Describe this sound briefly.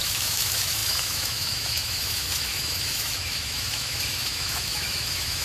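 Forest ambience: a steady high-pitched insect drone over a low rumble.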